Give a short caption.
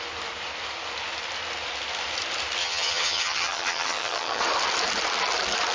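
Motorised LEGO trains running on plastic LEGO track.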